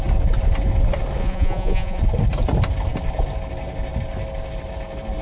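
Boat ambience on the water: a low rumble with a faint steady hum, scattered clicks, and a couple of knocks about two and a half seconds in; the rumble eases off in the second half.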